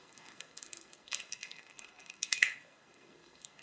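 Eggshells being cracked and broken open by hand. There is a crack about a second in and a louder double crack about two and a half seconds in, with small clicks and wet squishes around them.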